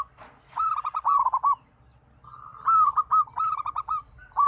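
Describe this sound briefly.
Several zebra doves (perkutut) cooing.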